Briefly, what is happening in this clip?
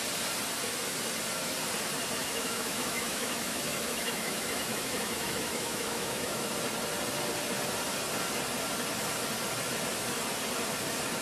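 Stone flour mill plant running: the millstones of a row of stone grinding mills and their electric motors make a steady, even machine noise with a faint steady hum in it.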